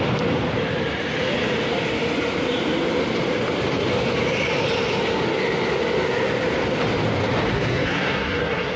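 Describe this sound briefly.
Electric go-karts running laps on an indoor concrete track: a steady electric-motor whine mixed with tyre noise.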